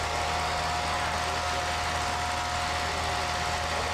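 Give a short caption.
Steady mechanical running noise with hiss, a low hum and a faint steady whine.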